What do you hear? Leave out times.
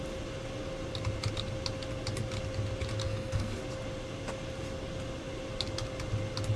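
Typing on a computer keyboard: light key clicks in irregular spurts with short pauses between them. A faint steady hum runs underneath.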